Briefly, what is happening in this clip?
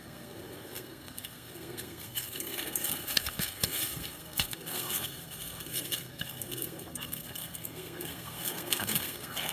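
Rough collie moving about and nosing through grass and dry leaves.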